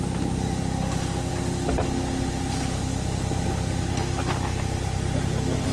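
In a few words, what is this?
engine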